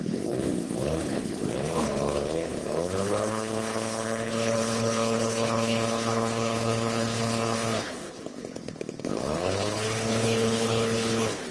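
Radio-controlled model biplane's engine running on the ground, uneven and wavering for the first few seconds, then settling to a steady run. About two-thirds through it is throttled back, opened up again, and throttled back once more near the end.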